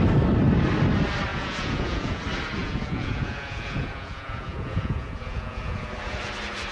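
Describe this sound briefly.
Turbine-powered radio-controlled model jet flying overhead: a continuous jet rush and whine whose pitch swings slowly up and down as it circles.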